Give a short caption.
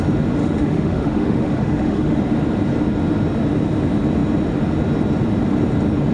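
Steady cabin noise of an Airbus A319 on its descent, heard from a window seat beside the wing engine: a constant low hum of the engine over the rush of air.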